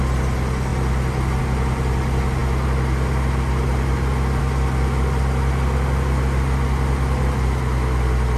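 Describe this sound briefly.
Heavy diesel engine running steadily at a constant speed, with a low hum and a faint steady whine above it.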